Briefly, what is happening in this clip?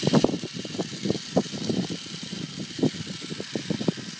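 Small radio-controlled toy car with homemade paddle tyres driving off across sand.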